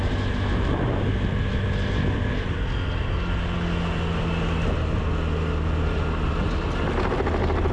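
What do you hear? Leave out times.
Honda Dio scooter's single-cylinder engine running steadily under way, with wind buffeting the microphone throughout.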